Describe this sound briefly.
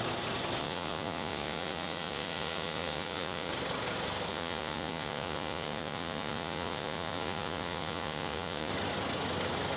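Forklift running.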